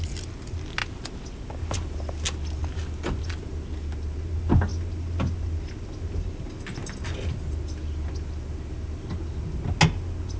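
Scattered faint clicks and light rattles over a low, steady hum that drops out for a moment about halfway through; a sharper click about nine and a half seconds in.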